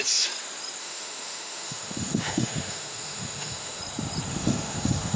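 Insects chirping steadily, a high-pitched trill with a faint evenly pulsing note below it. From about one and a half seconds in, irregular low rumbling and knocks join in and are the loudest sound.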